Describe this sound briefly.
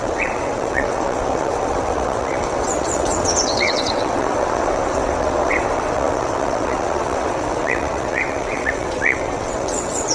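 Forest ambience.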